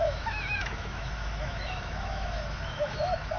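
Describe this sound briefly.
Doves cooing softly in repeated groups of short low coos.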